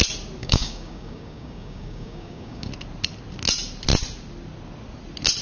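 MS20 mini out-the-front automatic knife with a zinc-aluminium alloy handle and a scalpel blade, its spring firing the blade in and out with sharp metallic snaps. It does this three times, each cycle a pair of snaps about half a second apart, with a couple of faint ticks from the slider between them.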